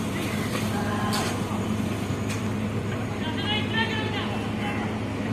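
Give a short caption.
Outdoor football match on artificial turf: players shouting to each other, and a few sharp kicks of the ball, over a steady low hum.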